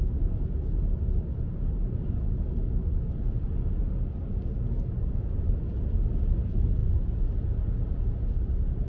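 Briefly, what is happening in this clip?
A car driving along, heard as a steady low road rumble with no breaks or sudden events.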